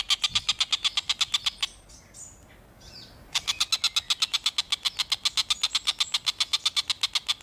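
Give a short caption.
Oriental dollarbird (tengkek buto) chattering.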